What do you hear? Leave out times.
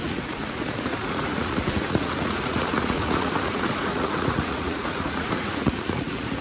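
Heavy rain falling steadily: a dense, even hiss with many small sharp drop impacts close by.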